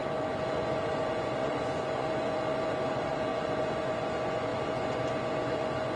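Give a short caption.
Steady whirring hum with a constant, fairly high tone running through it, from the cooling fans on a homemade LCD projector; the fans are there to cool the LCD panel, which gets really hot under the lamp.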